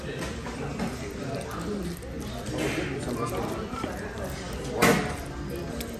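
Background chatter of diners in a restaurant, with no clear words, and one short, sharp clatter about five seconds in.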